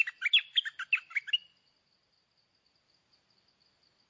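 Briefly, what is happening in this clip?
Stripe-throated bulbul singing in three bursts of rapid repeated notes.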